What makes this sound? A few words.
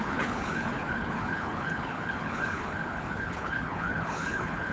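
siren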